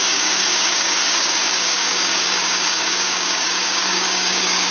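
Blendtec blender motor running steadily at medium speed, grinding whole wheat grain into flour in an Alterna Jar: a constant motor hum under the rushing hiss of grain swirling against the blade and jar walls.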